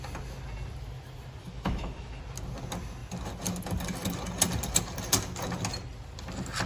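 Light, irregular metal clicks and taps as a part is worked loose and lifted off a mini lathe's compound slide by hand.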